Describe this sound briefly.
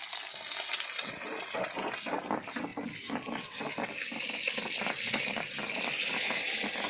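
Small fish sizzling as they fry in hot mustard oil in a wok: a steady hiss with dense little crackles.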